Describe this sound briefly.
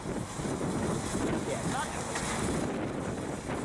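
Strong wind buffeting the microphone, over the rumble of a long freight train's cars rolling past.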